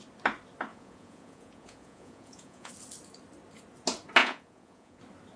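Small plastic figure parts and accessories being handled: a few sharp clicks and taps, a brief rustle in the middle, and two louder clacks near the end.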